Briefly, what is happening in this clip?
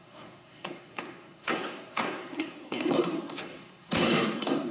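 Snowmobile clutch cover being unlatched and pulled off by hand: scattered clicks and knocks.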